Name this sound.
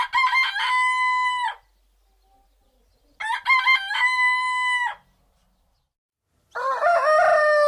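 rooster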